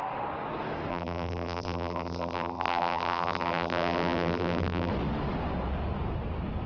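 Delta-wing fighter jet making a low, fast pass: loud, continuous jet engine noise that swells around the middle as the jet goes by, with a deep rumble building in the second half.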